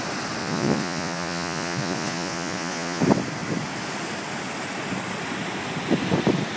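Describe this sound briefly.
Wake water churning behind a motor ship, mixed with steady wind noise on the microphone, which swells briefly louder a few times.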